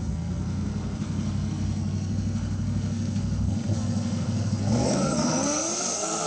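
V8 engines of a supercharged Ford SVT Lightning pickup and a heavy-cammed fifth-generation Camaro idling at the start line with a choppy rumble, then about four and a half seconds in revving hard in a steadily rising note as they launch.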